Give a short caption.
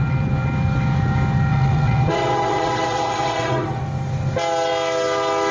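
A Union Pacific diesel freight locomotive's air horn sounds the grade-crossing signal of long, long, short, long blasts, the last blast dropping in pitch as the lead unit passes.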